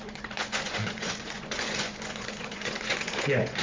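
Plastic blind-bag packets crinkling and tearing as they are opened by hand, a steady string of small sharp crackles.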